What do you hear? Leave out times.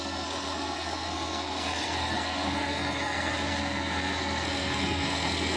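Sonalika DI-50 RX Supreme tractor's diesel engine running steadily as it works a flooded paddy field with a rotary tiller, growing louder as it comes closer, with water and mud churning.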